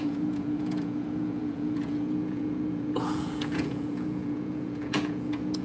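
Friedrich Chill 6,000 BTU window air conditioner running in cooling mode, its LG compressor and fan motor making a steady hum with a constant tone. A few sharp clicks and a brief rustle come from a hand handling the plastic front grille.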